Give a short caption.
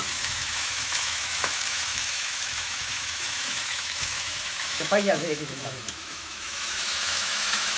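Food sizzling as it fries in a pan, with a utensil stirring and now and then ticking against the pan.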